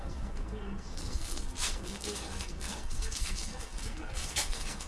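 Foil trading-card packs crinkling as they are handled, and a pack wrapper being torn open: a run of sharp crackling rustles, the loudest near the end, over a steady low hum.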